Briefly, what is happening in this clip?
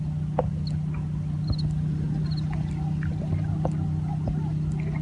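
Water lapping and splashing at a rocky shoreline, with scattered small sharp splashes at the surface, over a steady low hum.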